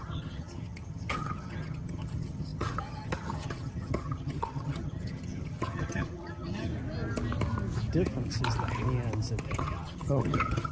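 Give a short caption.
Pickleball paddles striking the plastic ball: sharp single pops at irregular intervals, about a dozen in all.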